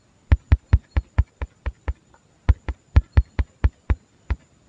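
A quick series of sharp taps on a smartphone touchscreen, about four or five a second, as an on-screen arrow button is tapped over and over. There is a short pause a little past two seconds in.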